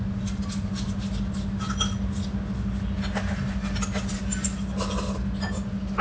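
Eating sounds: scattered light clinks and taps of chopsticks and spoons against bowls and plates over a steady low hum, with one louder knock about six seconds in.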